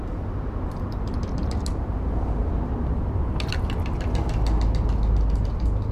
Albany Street, Edinburgh, Edinburgh, UK - Playing the railings and bouncing on the paving stones
19 Albany Street was another address at which Catherine Hogarth lived in Edinburgh as a young girl. I went to stand outside this building, to listen to its ambiences and atmospheres, to play its railings, and to hear the sounds that are present now. Obviously, there is much traffic. However fortuitously there is also a loose paving stone on which one can invent mischievous percussion, and also the sound of some glass recycling being done elsewhere further down the street...